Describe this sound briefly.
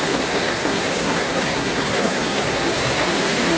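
Heavy rain falling steadily: an even, unbroken hiss of drops on surfaces.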